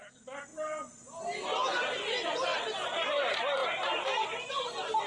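A crowd of people talking over one another: a few voices at first, thickening into a dense hubbub of many voices from about one and a half seconds in.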